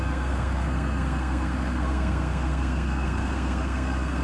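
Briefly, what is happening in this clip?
Steady, unchanging drone of idling vehicle engines mixed with road traffic noise: a deep constant rumble with several held tones above it.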